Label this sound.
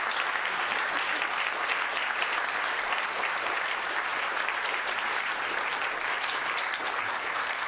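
applause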